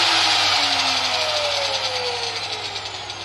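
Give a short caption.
Handheld electric power tool running hard against a bus panel.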